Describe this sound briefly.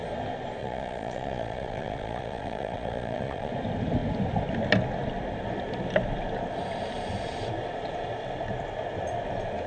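Scuba regulator breathing heard underwater.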